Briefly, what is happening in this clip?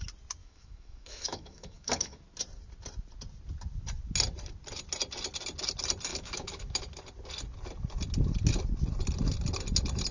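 Lug nuts being fitted onto a wheel spacer on a drum-brake hub.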